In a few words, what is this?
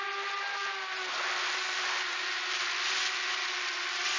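quadcopter motors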